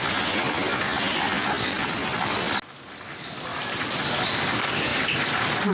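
Steady rain falling. The sound drops away suddenly about halfway through and swells back up over the next couple of seconds.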